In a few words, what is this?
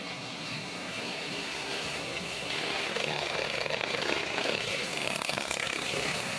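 engine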